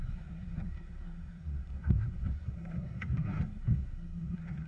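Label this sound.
bobsled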